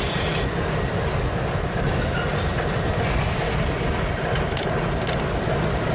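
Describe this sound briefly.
Diesel-hauled freight train moving slowly on a shove toward its stopping point, a steady low rumble with a few sharp clanks.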